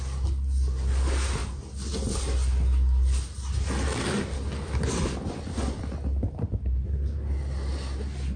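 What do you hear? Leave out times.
Cardboard boxes and packing being handled: flaps opened, a box slid out and set down, and plastic wrapping and foam moved about, giving irregular scrapes, rustles and knocks.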